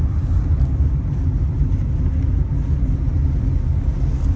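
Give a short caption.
Steady low rumble of a moving car.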